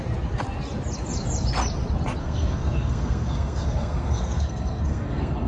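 Songbirds chirping in short, high calls over a steady low outdoor rumble, with a few sharp footstep-like clicks.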